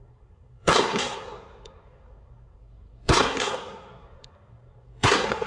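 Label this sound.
pistol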